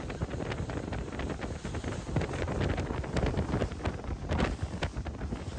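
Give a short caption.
Loud wind buffeting the microphone over the rush of water and spray along the hull of a fast-running bay boat, in constant gusts.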